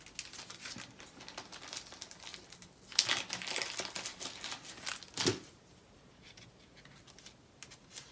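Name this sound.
plastic sleeve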